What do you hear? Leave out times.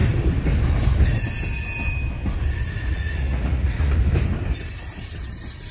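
Freight train of Herzog (HZGX) cars rolling past close by: a heavy, steady rumble of wheels on rail.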